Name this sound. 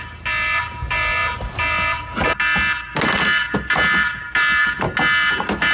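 phone alarm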